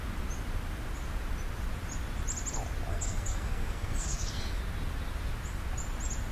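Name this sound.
birds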